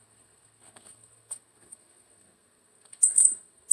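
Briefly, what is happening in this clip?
Metal tag on a cat's collar clinking as the cat swats its paw through a railing: a scattered series of small, high metallic clicks.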